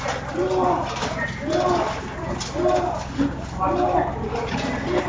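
Voices chanting one short word over and over in a steady rhythm, about once a second.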